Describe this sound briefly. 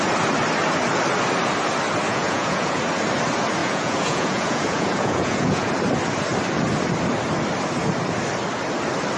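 Tornado storm wind blowing hard across a phone microphone: a steady, dense rush of noise.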